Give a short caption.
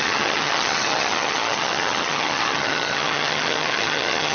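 Intermodal freight train cars rolling past close by, trailers on flatcars and double-stacked containers: steady rolling noise of steel wheels on rail, with scattered light clicks.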